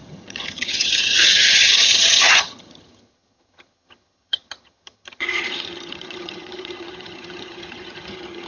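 A rustling noise swells for about three seconds and stops sharply. A few light clicks follow. About five and a half seconds in, an electric hand mixer with wire beaters starts and runs steadily at low speed in a glass bowl of egg-yolk mixture.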